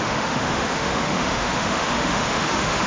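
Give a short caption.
Mountain stream and small waterfall: a steady rush of water splashing and tumbling over rocks.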